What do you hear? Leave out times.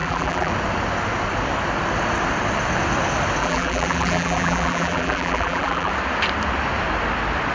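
A Ford Transit van's engine running as the van moves slowly off, under a steady outdoor noise haze.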